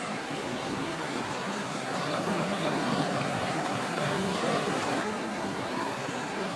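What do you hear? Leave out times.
Steady rush of sea surf that swells and eases slowly, with faint short high bird chirps scattered through it.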